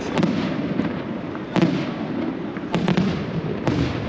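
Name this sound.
fireworks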